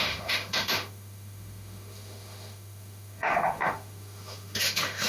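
Kitchen handling noises: a few light clicks and knocks, then a sharper knock about three and a half seconds in and more clattering near the end, over a steady low electrical hum.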